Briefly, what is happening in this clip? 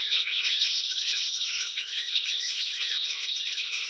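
Dense, continuous high-pitched chirping and twittering of many small birds, a flock of songbirds calling over one another without a break.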